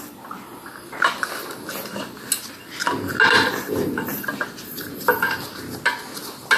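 French Bulldog puppy gnawing a cow hoof: irregular clicks and knocks of teeth and hoof, the loudest cluster coming just before three and a half seconds in.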